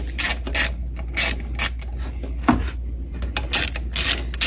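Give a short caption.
Hand ratchet clicking as it runs bolts snug on an aluminum thermostat housing.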